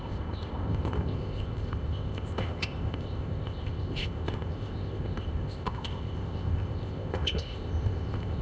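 Tennis balls struck by rackets and bouncing on the court: sharp, single hits every second or two, over a steady low background rumble.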